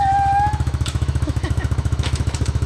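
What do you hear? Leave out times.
Small Honda dirt bike's single-cylinder engine running at a quick, even putter.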